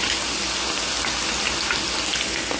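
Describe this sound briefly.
Battered chicken skin deep-frying in a pan of hot oil.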